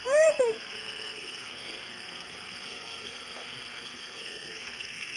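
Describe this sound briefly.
Micro RC helicopter's small electric motors and rotors whining steadily as it hovers.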